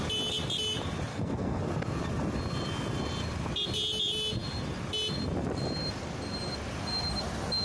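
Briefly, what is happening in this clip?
Steady engine, road and wind noise from riding through heavy city traffic.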